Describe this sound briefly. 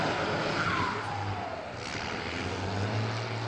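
Off-road trial truck's engine running hard under load as the truck climbs a steep, loose rocky slope.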